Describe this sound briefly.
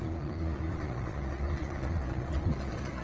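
Class 37 diesel locomotive's engine running at low power with a steady drone.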